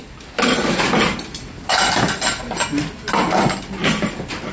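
Eating utensils clinking and scraping against a steel bowl and plates while food is served, with several sharp clatters; the loudest comes past the middle.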